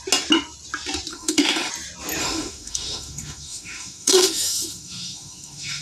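Metal cookware clinking and knocking a few times, with the loudest knock about four seconds in.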